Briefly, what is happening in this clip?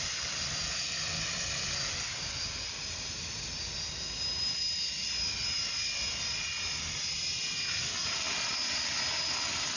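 A radio-controlled coaxial helicopter with a brushless electric motor in flight: its two counter-rotating rotor heads whir over a steady high-pitched motor whine. The sound swells and its pitch dips and rises again a few times as it flies.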